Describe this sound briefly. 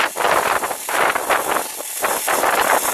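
Electric welding arc crackling and hissing as a bead is laid on a steel rear axle.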